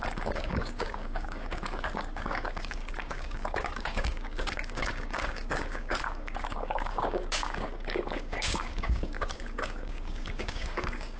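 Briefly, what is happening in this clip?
Doberman eating a raw meal from a plate: wet chewing and licking, with many sharp, irregular clicks of teeth and tongue against the plate.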